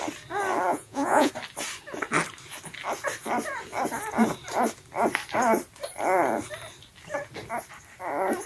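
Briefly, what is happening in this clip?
Newborn Central Asian Shepherd (Alabai) puppies nursing. There is a near-continuous chatter of short, high whimpers and squeaks, many rising and falling in pitch, mixed with quick clicking suckling noises.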